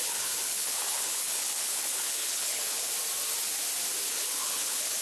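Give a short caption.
A steady, even hiss throughout, with faint distant voices rising through it now and then.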